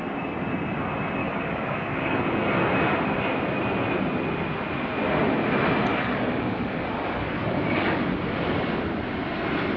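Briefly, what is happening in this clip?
Four jet engines of a China Airlines Boeing 747-400 freighter at climb power as it climbs away after takeoff.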